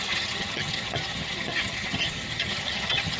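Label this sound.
frying food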